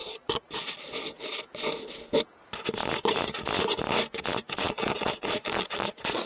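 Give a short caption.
Close scratching and rubbing handling noise on a night-vision scope's built-in microphone, with many sharp irregular clicks as the scope is handled and zoomed.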